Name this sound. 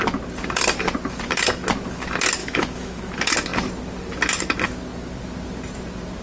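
ratchet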